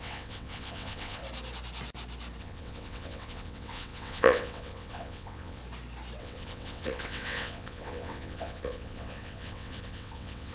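Brush marker tip rubbing and scratching over coloring-book paper, faint. About halfway through, a single short sharp sound stands out, with a few fainter short sounds after it.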